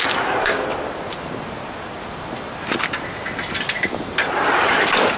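A van's sliding side door unlatched and run open with a rush and a sharp click, then an aluminium stepladder rattling and clanking against the door frame as it is pulled out, with the loudest clank near the end.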